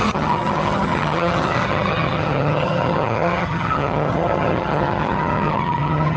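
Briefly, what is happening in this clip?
Drift cars sliding around a skid pad.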